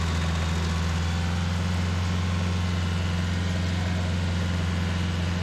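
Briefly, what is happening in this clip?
Rayco RG50 stump grinder's engine running steadily with a loud low hum, its pitch shifting slightly a few times as it works.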